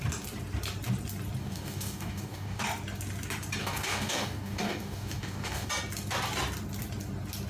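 Crockery plates being taken out and handled: a string of separate knocks and clinks, some ringing briefly, over a steady low hum.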